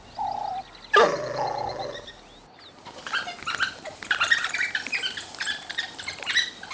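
African wild dogs calling: short pitched calls and one loud yelp falling in pitch, then, from about two and a half seconds in, a rapid chatter of many high-pitched squeaks.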